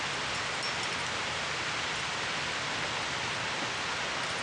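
Steady, unbroken rushing noise of the outdoors, even in loudness, with no distinct events.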